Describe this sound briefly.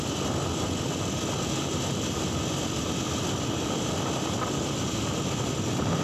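Steady engine and road noise of an open motor vehicle travelling at speed, heard from on board, with a faint steady whine above the drone.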